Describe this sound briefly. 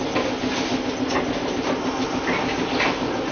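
Streetcar running slowly on street track, its motor and running gear giving a steady hum and rumble.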